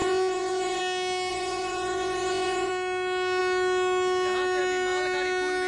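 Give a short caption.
Electric locomotive horn of a departing goods train sounding one long, steady, unbroken blast on a single note.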